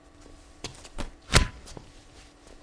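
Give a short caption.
Impacts of a staged fist fight.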